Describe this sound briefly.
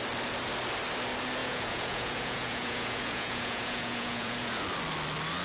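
Scratch-built RC Cessna model's motor and propeller heard from the plane's own onboard camera, very loud and overloaded over a heavy hiss of wind rush.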